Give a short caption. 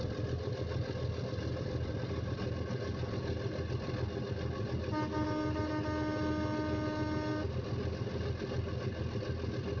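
Steady low drone of a boat's engine heard from on board.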